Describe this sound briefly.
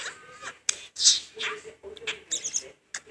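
Pet budgerigar chattering and warbling.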